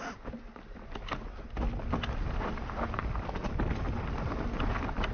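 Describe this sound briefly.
Mountain bike rolling over a rough trail.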